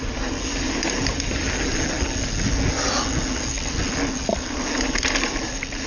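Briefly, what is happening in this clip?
Mountain bike rolling fast down a packed-dirt trail: steady tyre and wind noise with a heavy low rumble on the microphone, broken by scattered sharp rattles and knocks from the bike over bumps.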